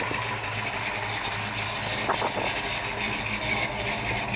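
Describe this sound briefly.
1969 Dodge Coronet Super Bee's 493 cubic inch V8 (a bored-out 440 with Six-Pack carburetors and a hotter camshaft) running through its exhaust.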